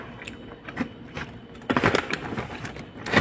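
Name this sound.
paper bag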